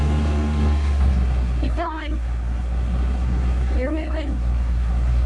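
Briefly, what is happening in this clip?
Ford Transit van's engine revving hard and held at high revs while its wheels spin in deep sand: the van is stuck and trying to drive out.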